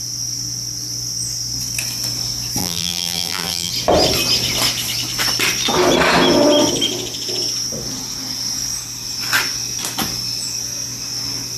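Clicks, knocks and a scraping rattle of a small steel sheet being set and bent in a manual sheet-metal bending brake, loudest about five and a half seconds in, with single clicks near the end. A steady high whine and a low hum run underneath.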